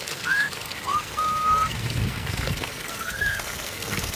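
Water trickling and sloshing in shallow muddy runoff while hands work in it, with several short, thin whistled notes, some rising or falling and one held longer.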